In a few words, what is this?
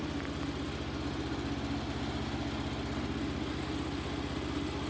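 tractor engine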